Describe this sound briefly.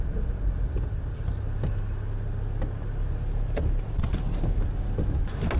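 Kubota LX2610 compact tractor's diesel engine running steadily, with scattered knocks and clatters over it.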